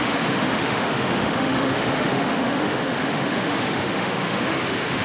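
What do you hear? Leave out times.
Polish electric freight trains passing close.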